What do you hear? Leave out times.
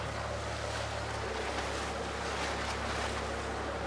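Fishing boat's engine running, with water rushing along the hull and wind.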